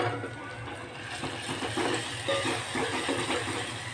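A sharp clink, then a steel spoon stirring tomato masala in a metal pot, the mixture sizzling with small crackles and a knock of the spoon against the pot.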